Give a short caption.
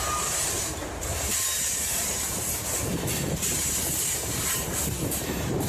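Freight train of covered grain hopper cars rolling past close by: a steady rumble of steel wheels on rail with clicking over the rail joints, and a high wheel squeal that comes and goes.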